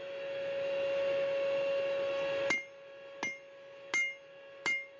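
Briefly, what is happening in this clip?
Hand hammer striking hot steel on an anvil while forging a bottle opener.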